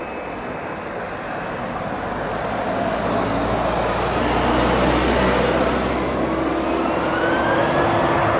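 Boeing 737-800's CFM56 jet engines running as the airliner rolls, growing louder about three seconds in, with a whine that rises in pitch from about six seconds in and then holds steady.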